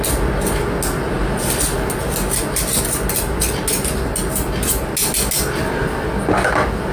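Wire whisk beating egg into melted margarine in a plastic mixing bowl, its wires clicking and tapping against the bowl in quick, irregular strokes, with a few louder taps about four and a half to six and a half seconds in.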